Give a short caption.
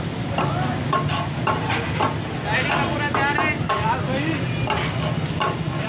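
Kata-kat (tak-a-tak) being made: steel spatula blades chopping and tossing meat on a large round griddle, with sizzling underneath.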